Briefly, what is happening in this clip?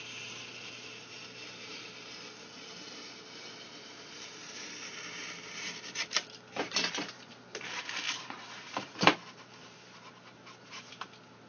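Snap-off utility knife drawn along a steel ruler, slicing foamboard at a 45-degree bevel in two long scraping strokes.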